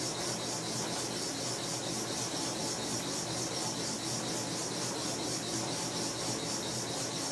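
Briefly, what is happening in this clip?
Steady hiss of compressed air in a Big Blu power hammer's air system, just turned on and being checked for leaks at its quick-connect hose fittings.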